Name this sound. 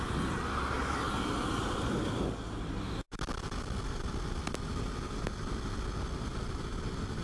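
motorcycle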